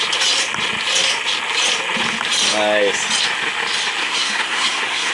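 Hand-operated fuel pump being worked, giving irregular mechanical clicks and rattles, with a brief vocal groan about two and a half seconds in.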